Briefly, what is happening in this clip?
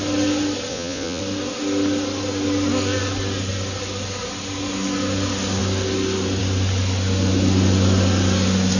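Honeybees buzzing around an open top-bar hive: a steady low hum of many bees, with single bees' buzzing tones rising and falling as they fly close to the microphone.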